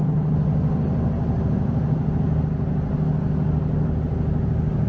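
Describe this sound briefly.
Saen Saep canal boat's diesel engine running steadily at speed, with the rushing churn of its wake along the hull.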